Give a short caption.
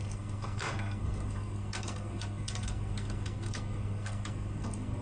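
A steady low hum runs under scattered light clicks and taps as a small screwdriver and a laptop cooling fan are handled and fitted onto a laptop motherboard.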